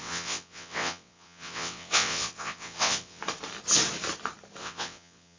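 Paper rustling faintly in short, irregular bursts as hands fold and press a large sheet into the head of an origami hammerhead shark, with a few louder rustles around the middle.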